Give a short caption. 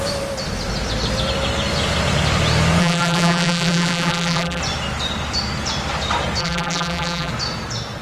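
A fire engine driving away down a dirt track.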